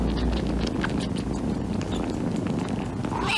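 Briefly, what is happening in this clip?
Young kittens resting and purring with a steady low rumble.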